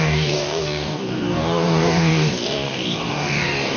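Dirt bike engines running hard at full throttle, the pitch rising and falling repeatedly as the riders work the throttle along the track.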